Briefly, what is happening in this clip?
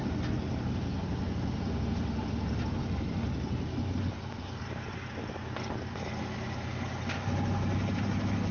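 Engine of a 4x4 running at low speed as it crawls along a rough dirt trail.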